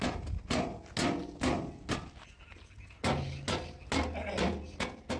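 A cloth slapped repeatedly against a tractor's bonnet to beat the dust off it: sharp slaps about two a second, with a pause of about a second near the middle.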